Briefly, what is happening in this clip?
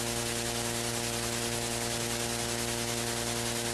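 Steady electrical mains hum with a buzz of evenly spaced overtones over a constant hiss.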